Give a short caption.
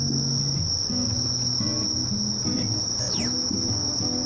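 Insects singing a steady, high, unbroken trill, the chorus of crickets typical of late-summer vegetation. Softer low notes change underneath it.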